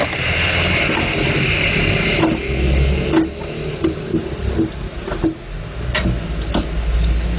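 Irregular plastic clicks and knocks from an HP laser printer drum unit's housing being handled and refitted by hand, about a dozen of them, the loudest about two seconds in, over steady low background noise.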